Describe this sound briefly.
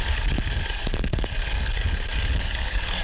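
Small dirt-bike engine idling.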